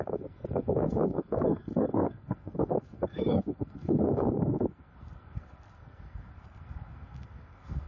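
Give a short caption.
Short bird calls, many in a row and some gliding in pitch, over a faint steady rush.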